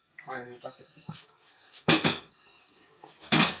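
Cookware clattering twice, short and loud, about a second and a half apart, as drained ground beef is spooned from a frying pan into a pot of chili sauce; a voice speaks faintly before the clatters.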